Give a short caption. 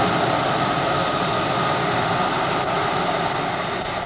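Boeing 737-400's CFM56-3 turbofan engines running at taxi power.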